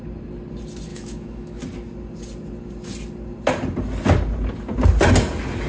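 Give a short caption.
Groceries being handled and put away in a refrigerator: repeated knocks and clunks of containers, shelves and crisper drawers, with plastic bags crinkling in several stretches, over a low steady hum.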